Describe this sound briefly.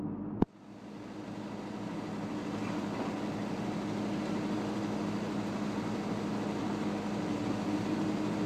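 Hydraulic demolition excavators running with a steady engine hum, with a few short cracks and crunches as the demolition jaws break concrete.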